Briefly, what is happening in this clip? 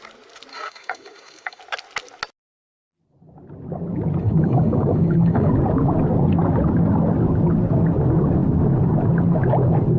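Underwater ambience: soft water sound with a few sharp clicks.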